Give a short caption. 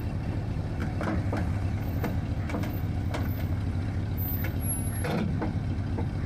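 Pickup truck engine running steadily at low speed while towing a wheeled floatplane dolly, with occasional sharp clicks and knocks over the steady hum.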